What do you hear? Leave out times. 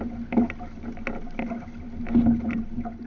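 Water rushing and slapping along the hull of a moving outrigger canoe, under a steady low hum, with sharp splashes and knocks from the paddle strokes.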